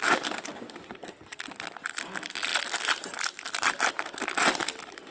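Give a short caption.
Foil trading-card pack wrappers crinkling as packs are handled and opened by hand: a dense run of crackles and rustles that comes in bunches.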